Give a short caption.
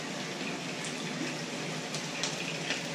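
Kitchen tap running steadily into a sink while dishes are washed, with a few sharp knocks of pots or dishes against each other.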